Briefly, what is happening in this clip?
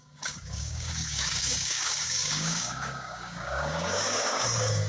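Suzuki Vitara off-roader driving through mud, its engine revving up and down as it pulls through.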